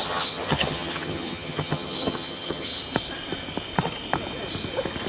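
Steady high-pitched drone of forest insects, swelling for about a second midway, with short high chirps and faint clicks scattered through.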